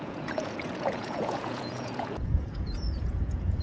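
Sea kayak paddling: water splashing and dripping off the paddle blades, with faint high chirps repeating throughout. About two and a half seconds in, the sound changes abruptly to a low rumble with a single sharp knock.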